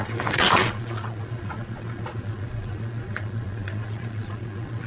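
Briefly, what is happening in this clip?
Scuba gear being handled: about five scattered sharp clicks and clinks from buckles, clips and fittings on a buoyancy compensator, one with a short ring, over a steady low hum.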